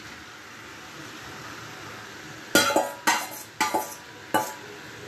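Fried potato chunks tipped into a steel kadai of frying chicken masala, with a steady sizzle. In the second half come about four sharp metal clatters against the pan.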